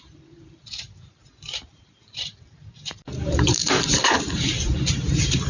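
Kitchen handling noise: soft, short scrapes about once a second, then from about three seconds in a louder, continuous clatter and rustle.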